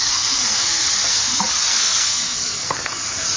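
Food sizzling in a hot pan, the sizzle starting suddenly as it goes in and easing off near the end, with two light metal clinks of a utensil.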